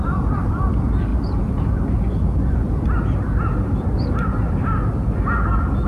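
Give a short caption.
Birds calling outdoors.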